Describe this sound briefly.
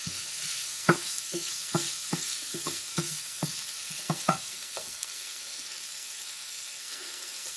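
Diced red onions sizzling in hot fat in a skillet, with a wooden spoon scraping and knocking against the pan as they are stirred.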